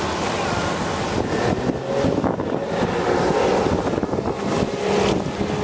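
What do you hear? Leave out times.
Twin Yamaha outboard motors on a RIB running at speed, mixed with the rush of the hull's wash, while wind buffets the microphone.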